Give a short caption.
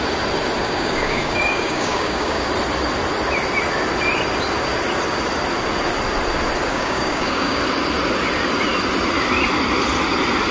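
Outdoor ambience: a steady rush of running creek water, with a thin, high, unbroken insect drone and occasional short bird chirps.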